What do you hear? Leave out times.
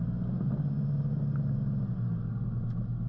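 Four-wheel drive's engine running at low revs as it creeps along a muddy track, the revs rising and falling a few times.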